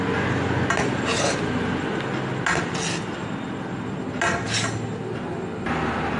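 Kitchen knife cutting a set gram-flour (besan) slab on a stainless steel plate. The blade clicks sharply against the steel three times, about one and a half to two seconds apart, each click followed by a fainter tick.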